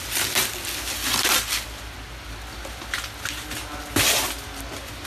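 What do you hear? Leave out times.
Plastic wrapping and cardboard packaging being pulled and handled during unpacking, giving scattered crackles, rustles and a few sharp knocks over a steady low hum.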